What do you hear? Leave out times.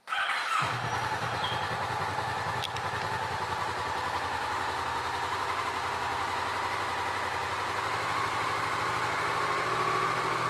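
2015 Kawasaki Vulcan S's parallel-twin engine: a faint hum with the ignition on.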